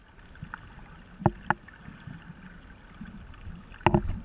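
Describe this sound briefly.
Underwater audio from a camera moving over a coral reef: a steady muffled water hiss.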